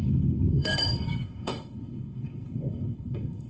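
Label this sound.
spoon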